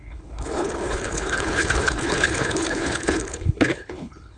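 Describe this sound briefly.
Fishing reel being cranked, its gears whirring with a fine clicking in two spells.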